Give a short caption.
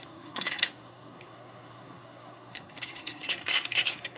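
Clicking, rattling and rubbing of 3D-printed plastic gears, levers and sliding parts on a print-in-place toaster test model being worked by hand.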